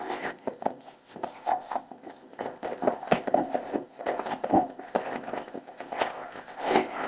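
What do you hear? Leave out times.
Plastic and cardboard packaging of a Littlest Pet Shop toy pack being handled, crinkling and crackling irregularly as fingers pick at it to open it.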